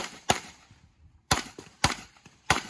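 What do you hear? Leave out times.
Competition handgun shots.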